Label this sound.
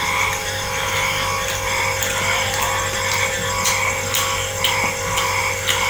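frog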